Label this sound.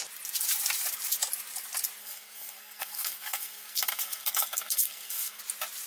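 blower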